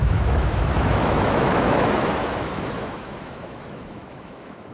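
Ocean surf washing onto a beach, swelling over the first two seconds and then fading away.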